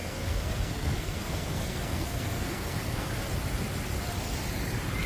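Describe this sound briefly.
Outdoor urban background sound: a steady wash of road traffic noise with an uneven low rumble and faint voices of passers-by.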